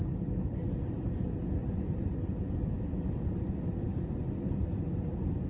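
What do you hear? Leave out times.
Steady cabin noise of an Airbus A321 descending on final approach, heard from inside the cabin: a low rumble of the engines and airflow with a steady mid-pitched hum.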